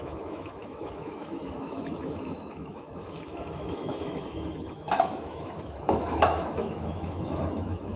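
Semolina malpua frying in hot oil with a faint, steady sizzle, and oil dripping back into the pan off a perforated steel skimmer as each one is lifted and drained. Two short knocks of the skimmer against the pan, at about five and six and a half seconds in.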